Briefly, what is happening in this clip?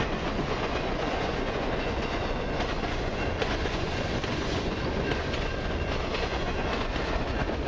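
Freight train cars rolling past close by: boxcars and tank cars running over the rails with a steady rumble and a rapid, continuous clatter of wheel clicks.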